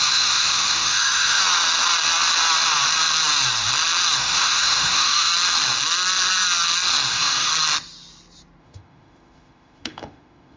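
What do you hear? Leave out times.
Electric engraving pen buzzing loudly while held against a stripped screw in a MacBook Pro's bottom case, its pitch wavering up and down as it is pressed.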